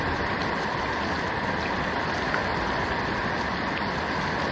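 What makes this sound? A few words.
ambient noise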